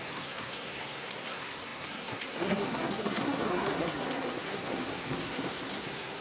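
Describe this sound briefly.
Heavy rain falling steadily on a muddy garden plot and leaves during a thunderstorm.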